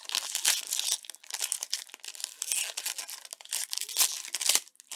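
Foil wrapper of a baseball card pack crinkling and tearing as gloved hands rip it open, a dense run of crackles.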